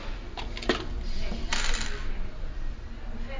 bensberg, overather straße, construction market, metal department
soundmap nrw: social ambiences/ listen to the people in & outdoor topographic field recordings